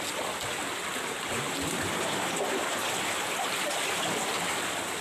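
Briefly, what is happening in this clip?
Steady wash of sea waves along a rocky shore.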